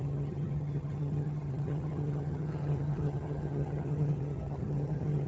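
Steady low rumble of a locomotive-hauled sleeper car running at speed, wheels on rail, heard from inside the compartment.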